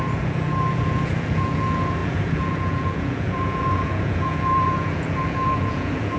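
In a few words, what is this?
backup alarm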